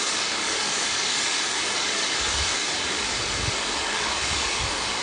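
Steady rushing wind hiss, with low gusts buffeting the microphone from about two seconds in.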